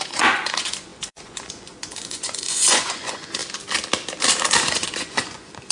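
Trading cards being slid against one another and handled, heard as several short papery scrapes and rustles a second or two apart, with small clicks between them.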